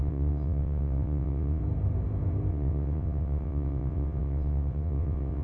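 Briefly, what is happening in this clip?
Locomotive running light along the track: a steady low rumble of wheels and running gear with a steady hum over it, and faint short high squeaks now and then.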